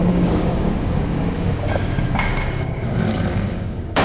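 Low, steady sci-fi ambient drone that slowly fades, with a couple of faint ticks and a brief high tone about two seconds in.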